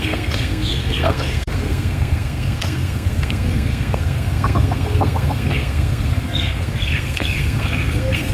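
Chickens clucking now and then over a steady low hum, with one sharp click about two and a half seconds in.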